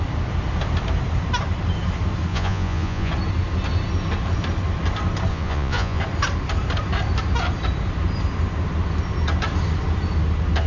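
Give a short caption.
Steady low street-traffic rumble.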